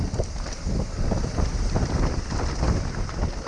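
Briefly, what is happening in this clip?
Wind buffeting the microphone of a camera on a mountain bike riding fast down a dirt trail, with the rumble of tyres on dirt and many quick clicks and rattles from the bike over bumps.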